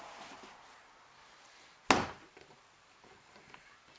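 A single sharp knock about two seconds in, with a brief ring after it.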